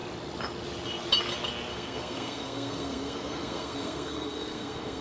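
Steady engine-like drone: a noisy rush with a low hum that drops slightly in pitch about two seconds in. A single sharp clink about a second in.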